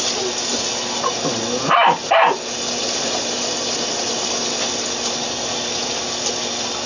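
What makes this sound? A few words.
puppy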